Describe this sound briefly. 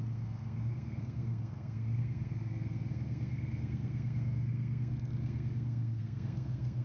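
Pickup truck engine running steadily as the truck drives slowly up and pulls in close, getting louder as it draws near.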